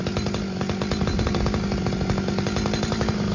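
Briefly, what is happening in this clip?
Husqvarna 266XP two-stroke chainsaw with a 272 top end revved up.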